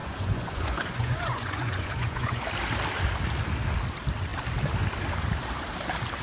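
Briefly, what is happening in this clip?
Wind buffeting the microphone over open water as a steady, uneven low rumble, with faint water sounds around concrete pier pilings. A faint high buzz pulses on and off throughout.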